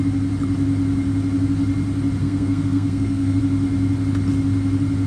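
Steady cabin hum of a Boeing 777-200 taxiing slowly with its engines at idle, heard from a window seat over the wing: a low drone with a constant deep hum and a steady higher hum above it.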